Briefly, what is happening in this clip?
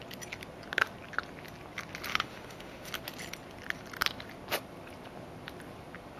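Ragdoll cat crunching dry kibble from a stainless steel bowl: irregular sharp crunches and chews.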